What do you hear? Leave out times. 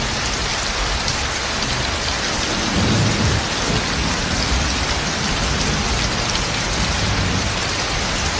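Heavy rain pouring steadily, with low rolls of thunder a few times.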